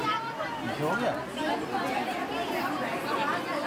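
Many women's voices chattering over one another in a crowd, with no one voice standing out.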